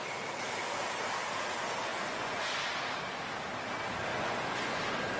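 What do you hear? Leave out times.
Ersey 5-litre water-bottle filling and capping line running: a loud, steady mechanical din of the conveyors and the rotary filler-capper working.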